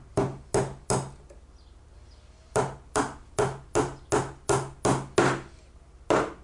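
Small cross-pein hammer tapping gimp pins through a pine beehive frame's bottom bar: sharp, evenly spaced strikes about two and a half a second, each with a short ring. The strikes come in three runs, four, then about eight, then about five, with short pauses between.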